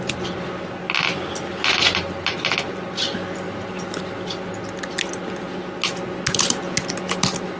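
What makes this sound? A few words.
computer keyboard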